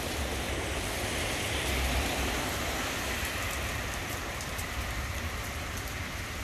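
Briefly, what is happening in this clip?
Steady heavy rain hissing down on the pavement and street.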